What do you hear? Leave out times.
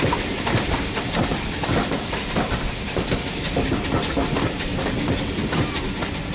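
Railway train running along the track.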